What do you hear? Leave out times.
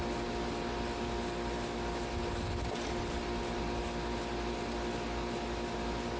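Steady machine hum made of several fixed tones over a low rumble.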